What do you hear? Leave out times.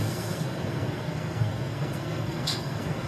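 Steady low kitchen hum while a lidded pan of vegetables cooks on the stove.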